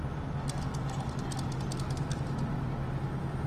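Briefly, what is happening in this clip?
Machinery running steadily, a low drone with a faint steady whine above it. Light metallic clicks of rotor blade attachment hardware being fitted.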